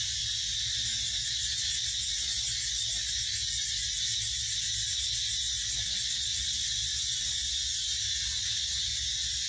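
Steady, high-pitched insect chorus with a fast, fine pulsing that fades out after the first half.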